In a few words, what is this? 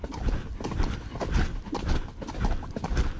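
horse hooves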